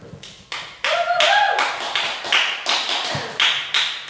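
Irregular sharp taps, about three a second, with a brief wavering tone about a second in.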